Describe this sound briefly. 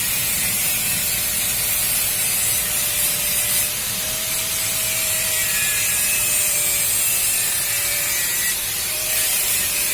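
Vertical cylinder boring machine running: a steady, slightly wavering whine from its motor and spindle.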